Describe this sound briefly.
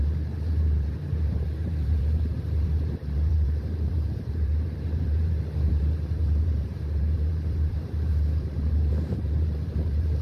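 Steady low rumble of a small boat under way, its engine drone mixed with wind buffeting the microphone and splashing water.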